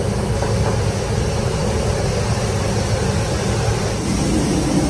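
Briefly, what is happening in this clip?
Steady, loud rumbling outdoor noise.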